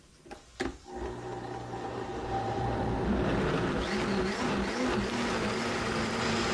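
Countertop blender switched on about half a second in, pureeing roasted tomatillos, chilies and cilantro into salsa verde. The motor tone wavers briefly as the load settles, then holds steady, and the blender is switched off near the end and winds down.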